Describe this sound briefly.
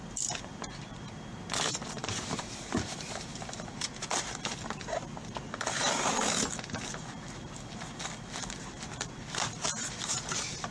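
A cardboard shipping case being opened and handled, with scattered scrapes, taps and knocks as the case is tipped and the shrink-wrapped trading-card hobby boxes slide out and are stacked.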